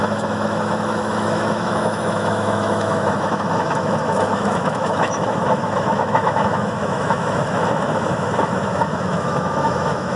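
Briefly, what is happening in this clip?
Caterpillar D6R LGP crawler dozer's diesel engine running steadily while the machine pushes dirt with its blade.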